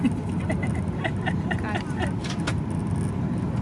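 Steady airliner cabin noise: a constant low rumble of engines and air, with faint voices nearby.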